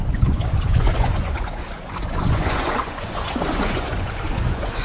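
Wind buffeting the microphone in a low, uneven rumble over the wash of the sea.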